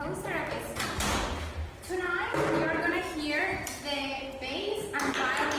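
A woman speaking to an audience, broken by two sharp knocks: one about a second in and a louder one just before halfway.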